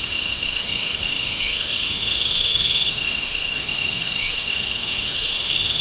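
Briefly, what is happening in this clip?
Crickets and other night insects chirping.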